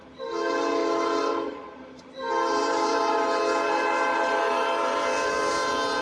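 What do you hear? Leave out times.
Diesel freight locomotive's multi-chime air horn blowing loudly in four blasts: long, long, short, long. This is the standard warning sounded on approach to a public road grade crossing.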